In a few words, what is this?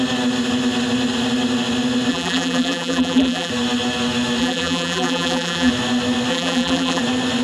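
drone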